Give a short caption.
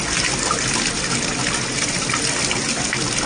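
Water running continuously, a steady even rush with small splashes scattered through it.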